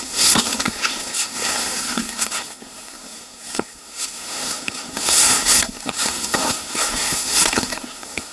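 Axe splitting firewood logs on a wooden chopping block: a few sharp, cracking strikes, the loudest near the end as a log is cleft in two. Boots crunch in the snow between the blows.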